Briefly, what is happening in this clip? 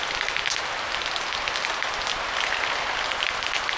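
Rain from a thunderstorm falling steadily, a soft hiss dotted with many sharp, irregular raindrop ticks.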